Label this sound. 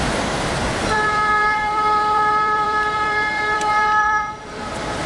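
train horn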